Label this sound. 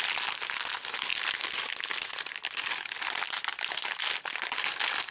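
plastic bag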